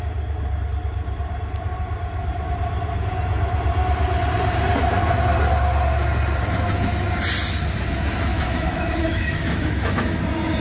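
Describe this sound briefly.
Norfolk Southern intermodal freight train passing close by.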